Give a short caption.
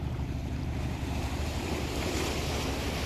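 Passenger ferry's engine running with a steady low hum, under the rush of water along the hull and wind on the microphone.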